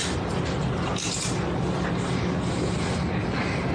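Tortilla chip crunching as it is bitten and chewed: a short crunch at the start, then a couple more about a second in, over a faint steady low hum.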